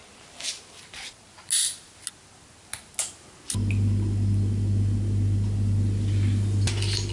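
A few faint, sharp metal clicks from handling the braided hose fitting at a Hope brake lever, the loudest about one and a half seconds in. About halfway through, a steady low hum starts.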